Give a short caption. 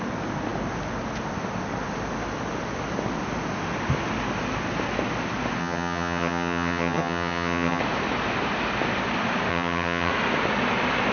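Conic firework fountains hissing steadily as they spray sparks.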